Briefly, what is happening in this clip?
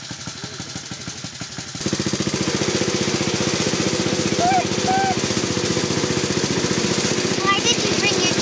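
Small engine of a 7½-inch-gauge ride-on miniature locomotive running with a rapid, even chugging.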